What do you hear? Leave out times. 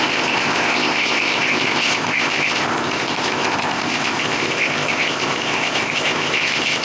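A whisk beating curd and brown sugar in a bowl: a rapid, continuous clatter and scrape of the whisk against the bowl as the sugar is mixed in to dissolve.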